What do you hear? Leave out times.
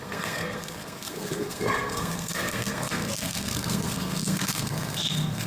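Bubble wrap and plastic packing tape crinkling and tearing as a parcel is cut open with a pocketknife and pulled apart by hand.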